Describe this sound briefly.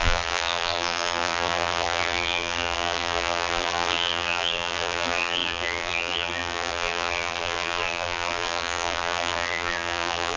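Steady sound of flowing water, like a running stream, with faint short chirps now and then.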